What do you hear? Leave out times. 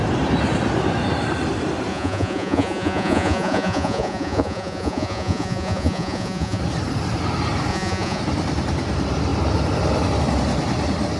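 Intermodal freight train rolling past, its cars of trailers and containers running on the rails in a loud, continuous, steady noise.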